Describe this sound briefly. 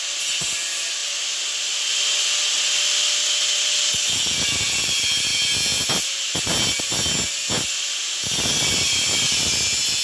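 Handheld electric angle grinder with an abrasive disc grinding a steel tube: a continuous high hiss with the motor's whine underneath. Louder, rougher rasps come again and again as the disc bites into the metal.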